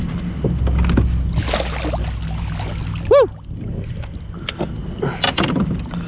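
Water splashing and knocking against a fishing kayak as a bass is brought in, over a steady low hum. One short high squeak about three seconds in is the loudest sound.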